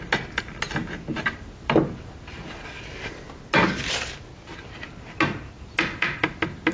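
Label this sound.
hammer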